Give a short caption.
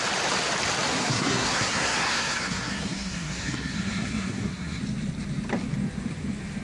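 Car tyres ploughing through shallow floodwater, a rushing splash of spray heard through the lowered side window over the low hum of the engine.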